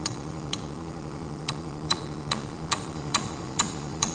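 Hammer tapping on steel, evenly paced at about two light metallic strikes a second, driving rusted 3/8 clamp bolts out of a tractor tie rod. A steady hum runs underneath.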